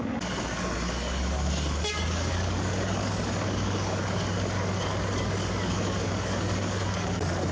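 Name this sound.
truck engine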